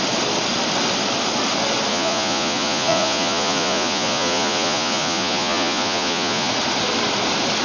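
Steady, loud rush of falling water, an even hiss with no rhythm.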